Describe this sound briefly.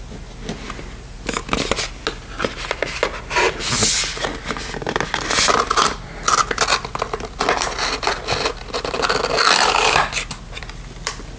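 Close-miked handling of a small paperboard box.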